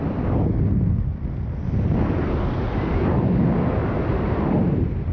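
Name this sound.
wind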